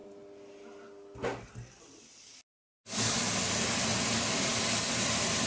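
Diced beef and asparagus sizzling in a hot frying pan: a loud, even hiss that starts about three seconds in, after a moment of silence. Before it comes a quieter low hum of a few steady tones, with a short clatter at about a second and a half.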